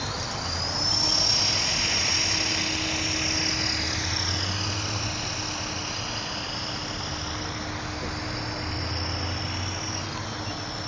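Radio-controlled model plane's motor and propeller: a high whine that climbs sharply in pitch about half a second in as the throttle opens for takeoff, then holds high with slow dips and rises as the plane flies.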